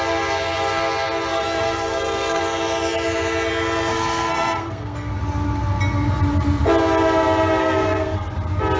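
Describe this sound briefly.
CSX diesel freight locomotive sounding its air horn for a grade crossing.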